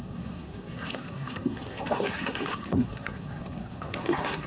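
Kayak paddle strokes splashing in lake water, with a sharp knock about three seconds in and a smaller one near the end, over a steady low hum.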